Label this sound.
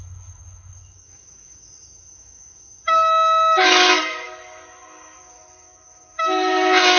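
air horn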